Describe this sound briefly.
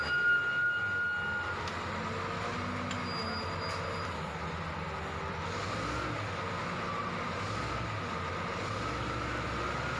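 Komatsu D85ESS-2 crawler bulldozer working: its diesel engine running steadily under load, with a steady high whine over it and the steel tracks rumbling over loose dirt.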